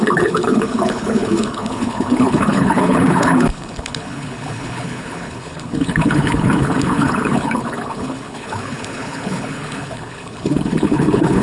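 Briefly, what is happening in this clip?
Scuba regulator exhaust bubbles gurgling underwater, one burst per breath out.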